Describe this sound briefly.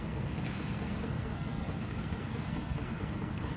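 Syringe pump motor running steadily as it pushes fluid into a microfluidic chip: a low, even hum with a faint steady whine above it.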